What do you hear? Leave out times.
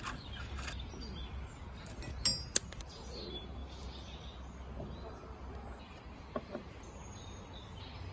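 Old wooden scale parts handled on a wooden workbench.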